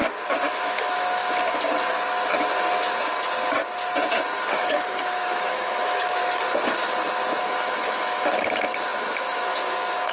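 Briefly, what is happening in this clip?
Disassembly work on a tractor loader's hydraulic valve: a high-pitched power-tool whine in about eight short runs, each dropping in pitch as it stops, with scattered clicks and knocks of tools on metal over a steady hum.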